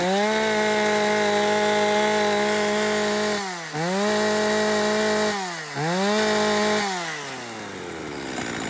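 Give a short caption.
Echo Pro two-stroke chainsaw running at a test start: revved to full throttle and held.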